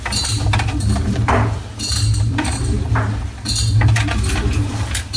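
A ferret's claws and a spiky plastic dryer ball scraping and clinking against the stainless-steel drum of a clothes dryer in repeated short scuffles, over a steady low hum.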